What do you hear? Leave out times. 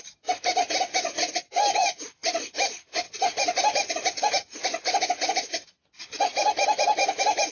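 Small RC servos on a foam glider's control surfaces buzzing in rapid, irregular stuttering bursts of gear whine.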